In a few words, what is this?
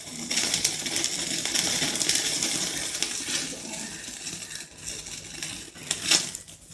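grilling meat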